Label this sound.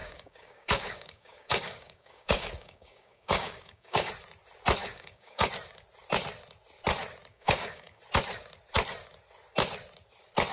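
gunshot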